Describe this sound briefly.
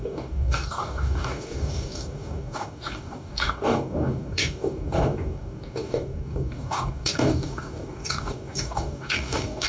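Close-up sounds of a person biting and chewing fried chicken.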